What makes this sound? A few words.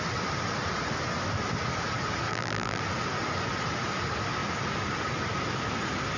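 floodwater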